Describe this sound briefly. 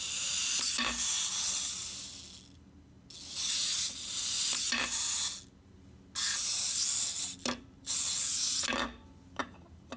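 Clockwork spring motor of a plastic wind-up flipping monkey toy whirring.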